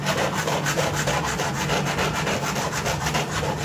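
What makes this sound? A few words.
file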